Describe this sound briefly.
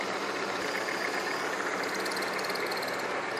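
Vertical milling machine running, its rotating cutter machining a metal block clamped in a vise: a steady cutting and machine noise.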